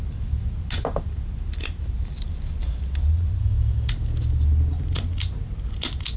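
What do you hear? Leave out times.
Small metal clicks of a vintage Ronson Triumph automatic petrol lighter's mechanism as its lever is pressed and the snuffer snaps back.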